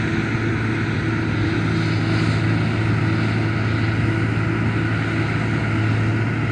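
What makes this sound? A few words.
engine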